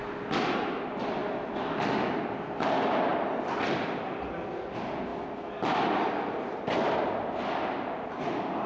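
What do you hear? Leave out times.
Padel rally.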